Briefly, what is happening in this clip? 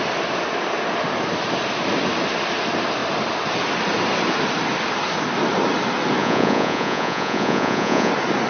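Ocean surf breaking and washing up a sandy beach: a steady rushing that slowly swells and eases.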